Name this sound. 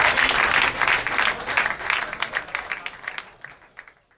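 applause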